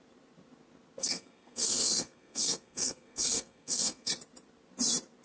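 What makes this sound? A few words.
spray paint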